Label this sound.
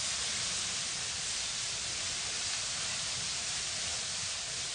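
hiss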